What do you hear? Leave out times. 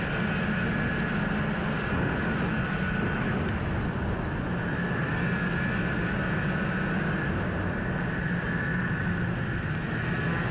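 Snowmobile engine running steadily while the machine cruises along a packed snow trail.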